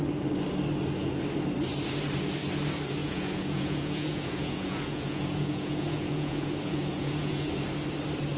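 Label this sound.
machinery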